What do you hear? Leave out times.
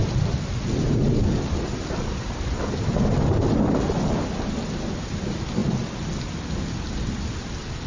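Steady rain with rolling thunder.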